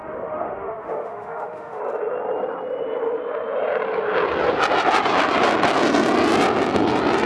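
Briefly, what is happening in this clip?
Twin-engine F/A-18C Hornet fighter jet manoeuvring overhead: loud, rough jet-engine noise that swells and fades.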